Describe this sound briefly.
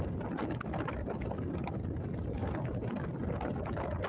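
A ship's engine droning steadily, with wind buffeting the microphone on the open deck.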